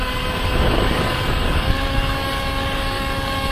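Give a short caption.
Electric motor and propeller of a HawkSky RC plane whining steadily over wind rush, heard from the camera on board.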